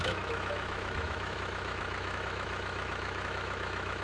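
A small engine running steadily, with a fast, even rattle.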